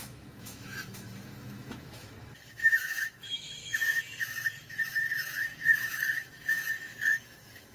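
Metal lathe turning a brass ring, running with a low hum. About two and a half seconds in, the cutting tool starts squealing on the brass in a run of short high-pitched bursts, roughly two a second, that stop shortly before the end.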